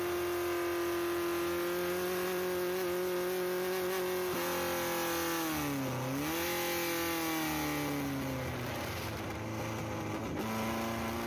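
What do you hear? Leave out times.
Four-cylinder race car engine heard on board under hard acceleration, the revs climbing and falling through the lap.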